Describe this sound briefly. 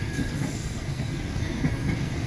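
CC206 diesel-electric locomotive and its passenger coaches passing close by: a steady heavy rumble with wheels clattering over the rail joints.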